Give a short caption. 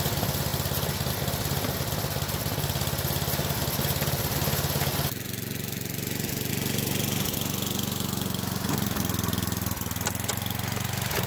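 Gas snowblower engine running steadily.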